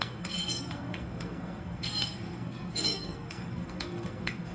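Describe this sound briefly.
Metal spoons clinking and scraping against a small copper saucepan as rice is stirred, with about four brighter ringing clinks. A steady low hum runs underneath.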